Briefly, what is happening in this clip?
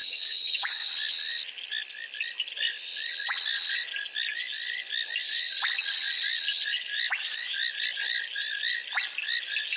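Night chorus of frogs and insects: a steady high-pitched trilling.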